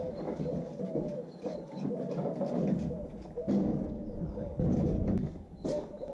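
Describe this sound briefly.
Knocks and scraping as a large live-edge redwood slab is slid off a trailer bed and lifted.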